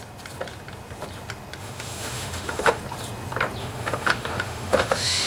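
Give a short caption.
Scattered plastic and metal clicks and knocks from hands and a tool working at the recoil starter and rope guide of a Subaru EA190V pressure washer engine.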